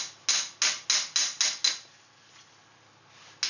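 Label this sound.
hammer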